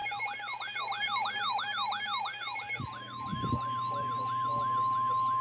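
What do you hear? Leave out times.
Two NOAA weather radios, a Midland and a RadioShack, sound their alerts for a severe thunderstorm warning: a rapid repeating rising-falling siren warble over steady high beeps.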